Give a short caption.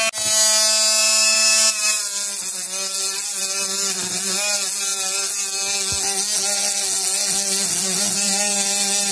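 Small USB-rechargeable rotary grinder with a sanding drum, its motor running with a steady whine under loud scratchy grinding as the drum sands the paint off an aluminium drink can.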